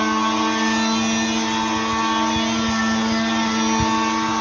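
A steady droning hum made of several even, unchanging tones, with a few faint low knocks.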